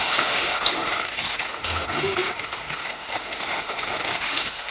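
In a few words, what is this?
deep frying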